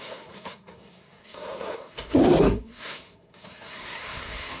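Styrofoam packing pieces being pulled apart and moved, with one loud scraping thump about two seconds in. Plastic wrapping rustles softly near the end.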